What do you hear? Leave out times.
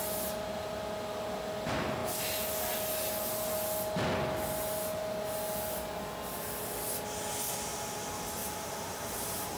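Anyang 31.5 kJ CNC hydraulic closed-die forging hammer striking hot metal in the die.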